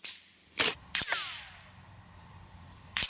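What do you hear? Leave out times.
FX Monsoon semi-automatic PCP air rifle firing a string of shots, with pellets striking steel knock-down targets.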